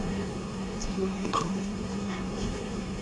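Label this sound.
food pouring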